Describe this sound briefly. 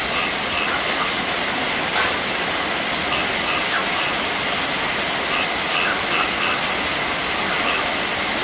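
Steady rain pouring onto a shallow garden pond and wet stone, mixed with the splash of runoff streaming down from a wall and a small cascade over rocks. Short high chirps come in quick runs now and then.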